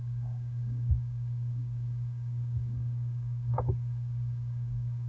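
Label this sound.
mouse click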